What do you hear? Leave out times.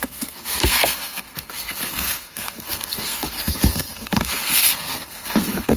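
Cardboard box and styrofoam packing being handled: irregular knocks, thumps and scraping with rustling of the foam wrap.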